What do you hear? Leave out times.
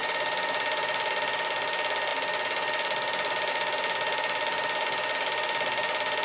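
Film projector running: a steady mechanical whir and hum with constant tones, unchanging throughout.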